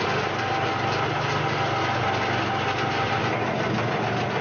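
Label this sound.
engine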